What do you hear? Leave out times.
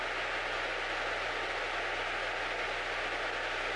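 Steady, unchanging hiss on an aircraft's radio/intercom audio feed, with a faint steady tone running through it: the radio hissing fault in the audio system.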